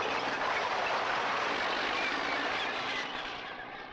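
Dense din of a large flock of gulls calling together, a steady wash of noise that fades away over the last second or so.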